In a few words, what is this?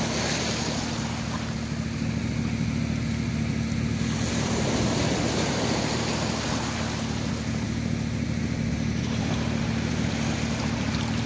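waves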